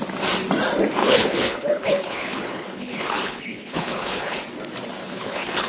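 Long-handled grass broom sweeping dust and litter across a dirt path, in repeated scratchy brushing strokes.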